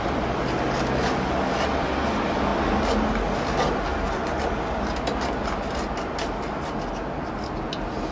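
Knife blade shaving thin curls off a stick of very dry wood to make a feather stick: a series of short, light scraping strokes over a steady low background hum.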